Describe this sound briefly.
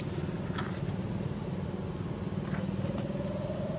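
A motor engine running steadily with a low hum.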